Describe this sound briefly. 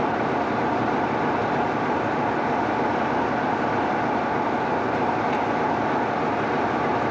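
British Rail Class 47 diesel locomotive's Sulzer twin-bank 12-cylinder engine running steadily at low power, an even engine note with no rise or fall.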